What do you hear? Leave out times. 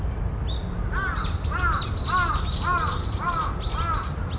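A crow cawing.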